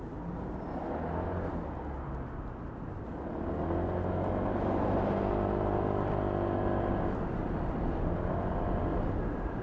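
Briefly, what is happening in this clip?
Motorcycle engine and road noise while riding through city traffic.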